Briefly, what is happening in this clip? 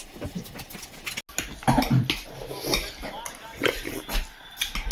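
A metal spoon clinking and scraping in a bowl of halo-halo, with close-up chewing and slurping: a string of short clicks and mouth noises.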